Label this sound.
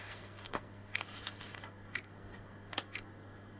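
paper handling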